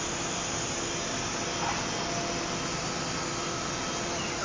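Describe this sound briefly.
Multicam 304 M Series CNC router running: a steady rushing whir with a constant hum, and a few faint brief whines as the gantry travels across the table.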